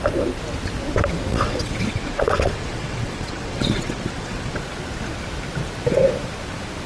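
Muffled underwater sound picked up by a camera held underwater: scattered knocks and clicks and a few short gurgles, the loudest about a second in and again around two and a half seconds in.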